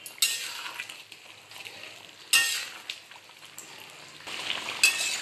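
Metal spatula stirring and scraping a simmering chicken curry in a metal kadai as the garam masala is mixed in: three sharp scrapes about two seconds apart over a steady sizzle.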